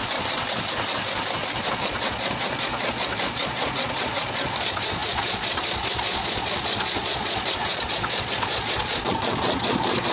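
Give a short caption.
Chaff cutter chopping green fodder stalks as they are fed in by hand.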